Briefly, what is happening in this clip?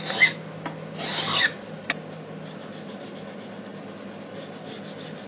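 Hand file scraping along the edge of a freshly milled metal bar.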